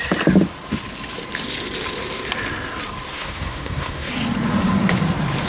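Peach-tree leaves and twigs rustling as ripe peaches are pulled off by hand and handled over a plastic crate, with a few light knocks.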